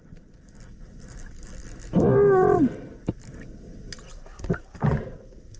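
A diver's muffled voice underwater: a strong, drawn-out cry falling in pitch about one and a half seconds in, then shorter muffled vocal sounds near the end, over a low murky water rumble with a single click in between.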